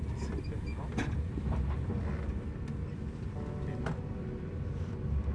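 Steady low rumble of a moving vehicle heard from inside its cabin, with a few scattered clicks and knocks, the sharpest about half a second in and about three and a half seconds in.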